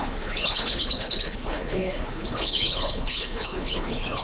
India, Mumbai, jyotiba Phule Market, Crawford pets market, birds